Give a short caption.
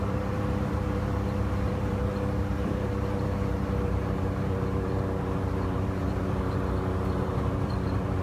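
Car engine running at a steady cruise with road and wind noise, heard from the driver's seat.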